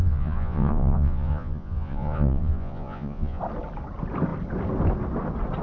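Wind buffeting the microphone in uneven gusts while wingfoiling, with the rush of water around the board.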